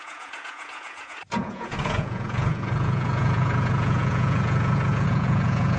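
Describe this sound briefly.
Tractor engine.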